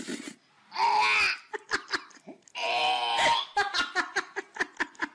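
A person laughing: a few longer laughs, then a run of short rapid bursts in the second half.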